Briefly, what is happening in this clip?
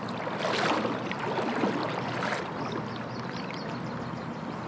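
Steady rush of river current flowing and lapping around a drift boat.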